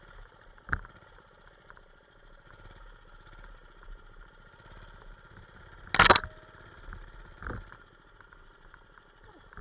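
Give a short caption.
Manco Streaker minibike's small single-cylinder engine running steadily as it rides a rough dirt trail, with frequent short knocks and rattles from the bumps.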